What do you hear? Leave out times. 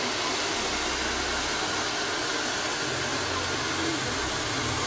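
Handheld hair dryer running steadily, blowing air onto hair close by.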